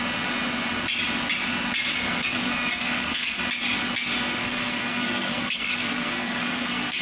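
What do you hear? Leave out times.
Metal wok spatula scraping and knocking against the wok.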